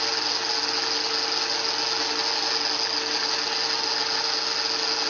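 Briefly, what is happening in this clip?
Small electric motor spinning the metal can spinner head of a homemade cotton candy machine, running at a constant speed with a steady whine.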